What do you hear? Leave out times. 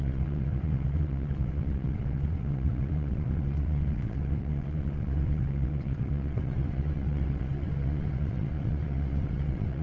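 Steady low rumble of jet engines and cabin noise heard inside an airliner's cabin as it taxis.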